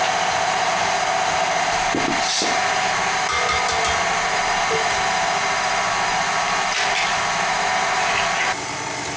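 KitchenAid stand mixer running steadily with its wire whisk in a glass bowl while ingredients are added, with a few short clinks of a metal utensil against the glass.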